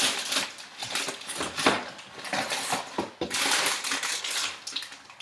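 Rummaging in a kitchen wall cupboard: packages and containers shuffled and knocked about, with rustling and clatter and a sharp knock about two seconds in.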